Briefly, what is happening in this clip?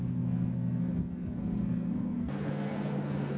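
Motorboat engine running steadily under load while towing a wakeboarder.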